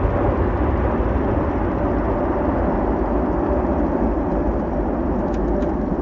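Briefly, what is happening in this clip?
Boeing 787 jet engines running as the airliner rolls along a snow runway.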